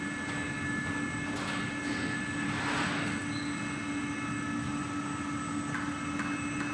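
Cold-extruding pet treat machine and its conveyor running: a steady machine hum with a constant low tone and several thin high whines. There are swells of rushing noise about one and a half and two and a half seconds in, and a run of light clicks near the end.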